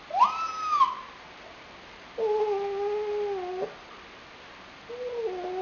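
A nine-month-old Japanese raccoon dog (tanuki) calling out of loneliness: three drawn-out calls. The first is short, high and rises in pitch. The next two are lower and longer, each dropping in pitch as it ends.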